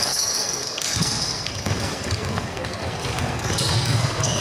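Basketball game on a hardwood court in a large indoor sports hall: sneakers squeaking in short high squeals, the ball bouncing, and players calling out.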